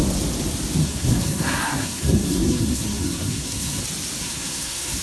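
A rolling peal of thunder that builds just after the start, rumbles for several seconds and eases off near the end, over the steady hiss of torrential rain.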